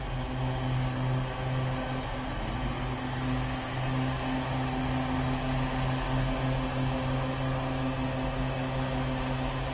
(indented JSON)
{
  "title": "paris, noisiel, allee boris vian, air blower",
  "date": "2009-10-13 16:02:00",
  "description": "two street workers clean the market place with air blower in the early morning\ninternational cityscapes - social ambiences and topographic field recordings",
  "latitude": "48.84",
  "longitude": "2.61",
  "altitude": "96",
  "timezone": "Europe/Berlin"
}